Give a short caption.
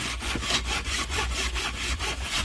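Hand saw cutting through a piece of firewood resting on a stump, in steady, evenly spaced back-and-forth strokes.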